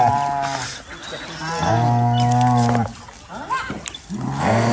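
Cows mooing: three long, level-pitched moos, the first ending about a second in, the second around the middle, and the third starting near the end.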